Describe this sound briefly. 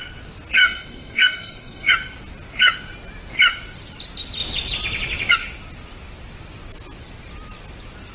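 Golden eagle chick calling.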